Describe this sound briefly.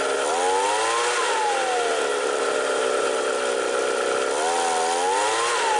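Ryobi two-stroke leaf blower engine being test-run after a carburetor rebuild and adjustment.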